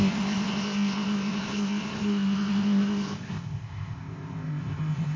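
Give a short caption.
Turbocharged Cummins diesel engine of a Dodge Ram pickup running at high revs under load as it drags a pulling sled, with a high turbo whistle over the engine note.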